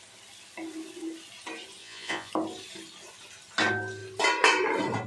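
A few light knocks and scrapes of a wooden spatula in a metal pan, then, about four seconds in, a stainless steel lid clattering and ringing against the pan for about a second.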